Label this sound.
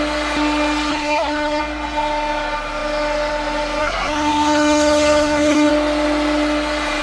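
CNC router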